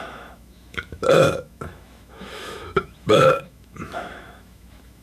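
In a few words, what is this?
burp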